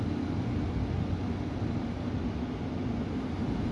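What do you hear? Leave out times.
Mugunghwa-ho passenger train moving slowly through the station, coaches rolling past over the rails. A diesel locomotive's steady engine hum grows louder as it draws near.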